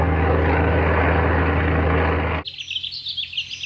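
Jet airliner in flight: a steady low engine rumble with hiss that cuts off suddenly about two and a half seconds in. Faint birdsong with short chirps follows.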